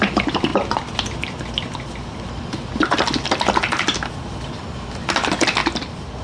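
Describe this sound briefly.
Hand scrubbing on a tool, likely a Scotch-Brite pad or polishing cloth worked on a handle or steel shank.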